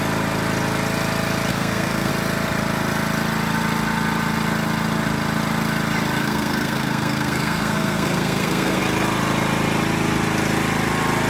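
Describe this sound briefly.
John Deere riding lawn mower's engine running steadily, its note shifting a little late on.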